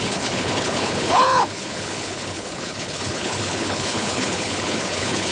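Torrential rain mixed with hail beating on a car's roof and windows, heard from inside the car as a steady, dense rush.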